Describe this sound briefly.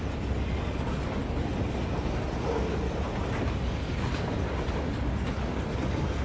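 N scale model trains running past on the layout track: a steady rolling rumble.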